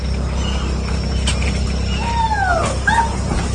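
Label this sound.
animal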